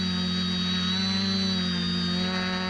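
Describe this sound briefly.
Electric motors and propellers of an X550AIOP quadcopter humming steadily in flight, with a high whine over the hum, heard from on board.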